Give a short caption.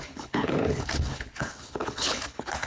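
A cardboard shipping case being opened: packing tape slit along the seam with a small cutter and the cardboard flaps pulled apart.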